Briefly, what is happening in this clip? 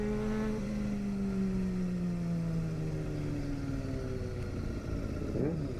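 Royal Enfield Super Meteor 650's parallel-twin engine running under way, its note rising and falling gently with the throttle.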